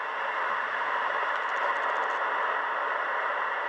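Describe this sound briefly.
Steady hiss and static from a Kenwood R-2000 shortwave communications receiver's speaker, tuned to an amateur net between transmissions, with no readable signal.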